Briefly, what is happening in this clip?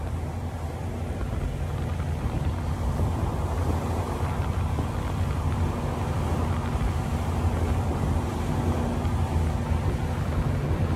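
Rigid inflatable speedboat running fast over open water: a steady low engine drone under rushing water and wind buffeting the microphone, slowly getting louder. A few short thuds come through.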